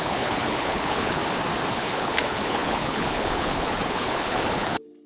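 Mountain river rushing over rapids and a gravel shallows: a steady, even rush of water that cuts off suddenly about four and a half seconds in.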